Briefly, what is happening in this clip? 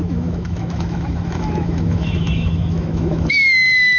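A flock of domestic pigeons cooing and flapping their wings.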